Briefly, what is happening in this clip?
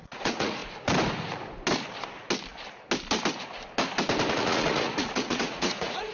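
Close-range automatic rifle fire.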